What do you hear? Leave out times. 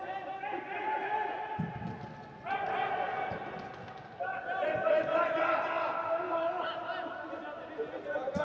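Footballers' shouts and calls echoing around a large indoor hall, with a few sharp thuds of the ball being kicked.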